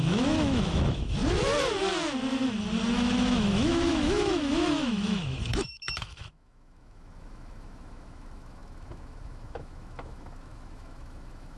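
FPV freestyle quadcopter's brushless motors whining, the pitch swinging up and down quickly with the throttle. About five and a half seconds in it cuts off abruptly after a click, leaving only a faint hiss with a few small ticks.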